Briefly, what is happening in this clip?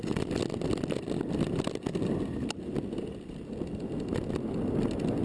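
Mountain bike riding fast down a dirt singletrack: a steady rush of wind buffeting the microphone over tyre noise, with frequent sharp rattles and knocks from the bike over bumps.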